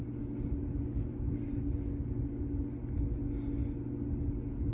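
A steady low hum with a rumble beneath it, with a few faint soft rubs of fingertips pressing a vinyl skin down onto a phone's back.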